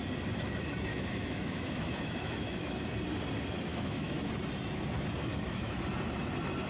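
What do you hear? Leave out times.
Intermodal freight train's cars rolling past at speed: a steady rumble and clatter of steel wheels on the rails.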